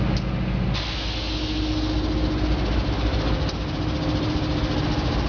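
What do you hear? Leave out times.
GE Evolution Series hybrid locomotive's diesel engine running as it rolls slowly past, a low steady hum over wheel and rail rumble.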